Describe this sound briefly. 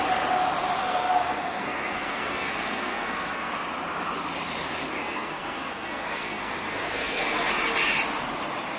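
Road traffic on a multi-lane street: cars and trucks passing close by, a steady traffic noise that swells and fades several times as each vehicle goes past.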